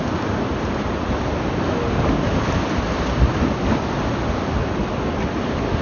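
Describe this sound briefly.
Rushing white water of river rapids around an inflatable raft, a steady roar of water with wind buffeting the microphone.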